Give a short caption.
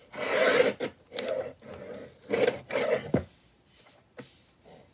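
Sliding paper trimmer cutting sheets of paper.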